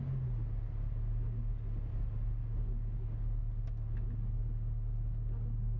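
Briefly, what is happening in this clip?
Car engine and road noise from inside the cabin while driving on a wet road, a loud steady low drone.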